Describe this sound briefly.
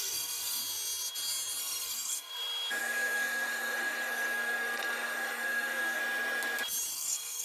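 Table saw running and cutting through a slab of hardwood pieces set in epoxy, a steady whine over a rushing noise, its pitch changing abruptly a few times.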